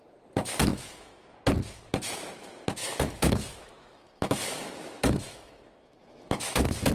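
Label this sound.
fireworks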